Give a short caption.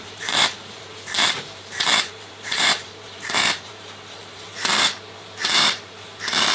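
MIG welder laying short tack welds on a steel tube.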